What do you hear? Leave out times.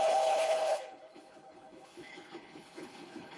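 Whistle of a small saddle-tank steam locomotive, Flagg Coal Co. No. 75, blown in four blasts with several notes at once: long, long, short, long, the grade-crossing signal. Its pitch rises as the first blast opens. Before the whistle there is a low hiss, and after it the locomotive's running noise grows louder as it draws near, with a faint regular ticking.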